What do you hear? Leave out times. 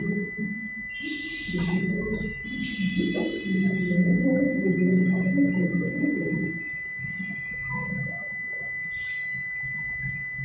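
Indistinct voices talking in several short stretches, with a steady high-pitched whine underneath.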